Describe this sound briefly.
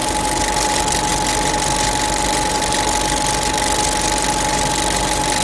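Jet engine running steadily: an even rushing hiss with a high whine held at one steady pitch.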